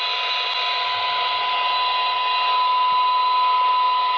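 Vintage walkie-talkie's loudspeaker playing a steady test tone with hiss behind it, as the set receives a tone-modulated test signal from a tinySA signal generator. The sound cuts off suddenly at the very end.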